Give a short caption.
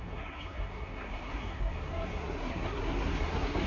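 London Underground Piccadilly line 1973 Stock train running through the station without stopping, its wheels clattering over the rail joints.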